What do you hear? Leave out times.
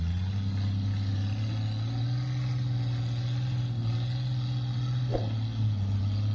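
Engines straining as an excavator's bucket shoves a Toyota Land Cruiser hardtop loaded with oil palm bunches through deep mud.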